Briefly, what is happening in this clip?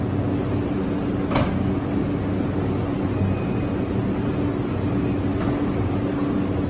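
JR East E235-1000 series electric train starting away.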